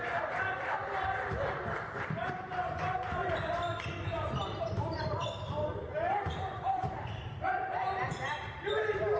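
A basketball bouncing on a hardwood gym floor during play, with players' shouts and calls throughout, echoing around a large gym.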